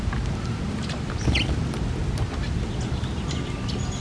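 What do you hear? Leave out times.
Small songbirds chirping in many short, high notes.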